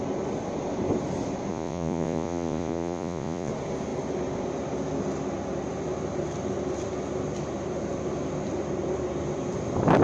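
Crane machinery running with a steady drone of several held low tones while it lifts a heavy load. A louder burst of noise comes right at the end.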